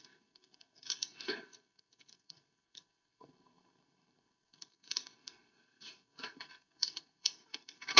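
A handful of wooden Staedtler Mars Lumograph Black pencils clicking and rustling against each other as they are shuffled in the hands. The short, faint clicks come sparsely at first and grow busier in the second half.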